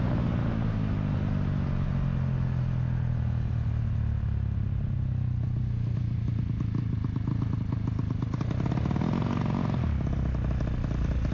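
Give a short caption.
Yamaha Mio drag bike's bored-up 200cc single-cylinder engine heard from onboard, revving up and easing off several times.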